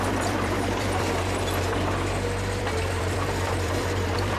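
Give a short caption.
Heavy diesel engine of earthmoving machinery running steadily, its engine note shifting slightly a few times, with scattered faint clanks.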